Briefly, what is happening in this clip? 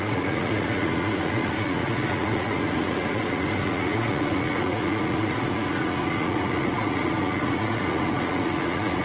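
Rice seed sorting machine running steadily: a constant mechanical hum and rattle that does not change.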